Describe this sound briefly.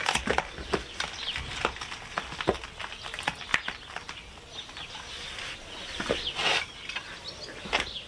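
A spade digging into stony, gravel-covered garden soil.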